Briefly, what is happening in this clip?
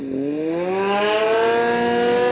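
Ski-Doo snowmobile engine pulling through deep snow under changing throttle.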